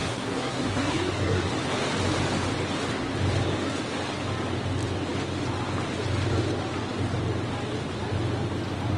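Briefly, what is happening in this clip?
Boat engines with wind on the microphone and water rushing.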